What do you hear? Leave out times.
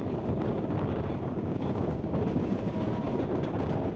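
Three-phase MEMU electric train running at speed, heard from on board: a steady rumble of wheels on rail with clickety-clack over joints and points.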